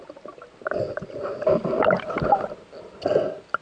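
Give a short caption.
Underwater water noise from a diver's movement: gurgling and sloshing that comes and goes in irregular spells.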